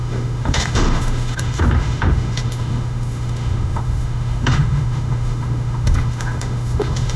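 Hands patting and pressing soft dough on a plastic cutting board: a few scattered light taps and soft squishes over a low steady hum.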